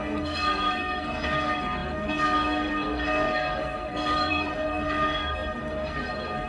Stadtkern, Essen, Deutschland - essen, evangelian market church, bells
Vor der evangelischen Marktkirche. Der Klang der vier Uhr Glocken an einem Samstag Nachmittag. Am Ende plus die Stunden Glocke der in der Nähe stehenden Dom Kirche. Im Hintergrund Stimmen und Schritte auf dem Marktplatz.
In front of the evangelian market church. The sound of the 4o clock bells - at the end plus the hour bells of the nearby dom church.